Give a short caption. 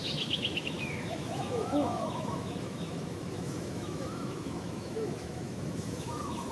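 Birds calling in the forest.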